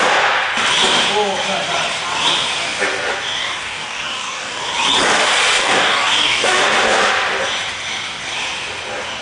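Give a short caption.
Indistinct voices echoing in a large hall, mixed with the running of a radio-controlled monster truck driving on a concrete floor. The sound swells and fades irregularly throughout.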